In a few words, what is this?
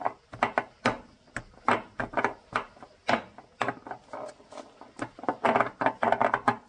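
knocking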